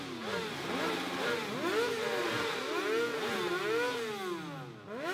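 Several motorcycle engines revving again and again, their pitch rising and falling in overlapping sweeps.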